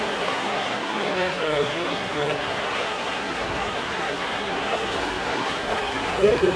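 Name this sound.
stream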